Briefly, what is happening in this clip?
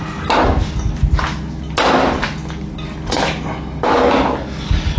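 A metal wok of sauced chicken wings being tossed over a gas burner.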